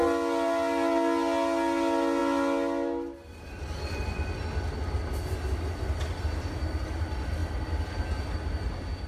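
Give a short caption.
Diesel locomotive multi-chime air horn sounding the grade-crossing signal: long, long, short, long. The locomotive's engine and the wheels of the passing train rumble after it.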